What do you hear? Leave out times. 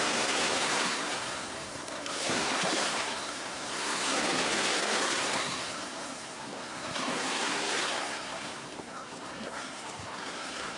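Small sea waves washing in over rocks and pebbles at the shoreline.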